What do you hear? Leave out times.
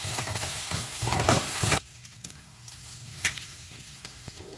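Crisp crackling and crunching as a cat bites at a head of cabbage in a plastic bag.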